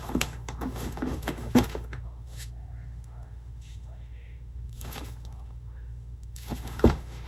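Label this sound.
plastic wrap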